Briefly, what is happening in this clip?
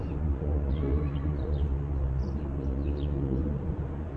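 Approaching New Jersey Transit train sounding its multi-tone air horn in the distance.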